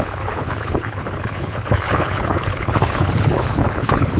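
Sea water splashing and slapping against the side of a rigid inflatable boat, a dense crackling wash of small splashes over a low rumble.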